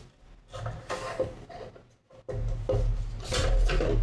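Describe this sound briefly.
The case cover of an ASUSTOR AS5404T NAS scraping and rubbing as it is slid down over the chassis, in irregular strokes with a few sharp knocks.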